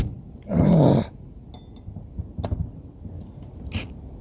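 Work on a seized screw in a brass mushroom vent with a cordless drill-driver: a sharp click, then a short strained grunt of effort about half a second in, followed by a few light clicks of the bit and tool.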